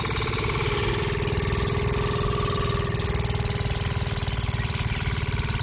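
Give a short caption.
Small engine of a homemade mini tractor running steadily with a fast, even chugging.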